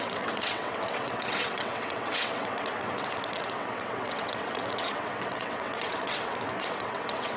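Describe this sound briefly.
Plastic film wrapper of a cream bun crinkling and crackling as it is torn open by hand.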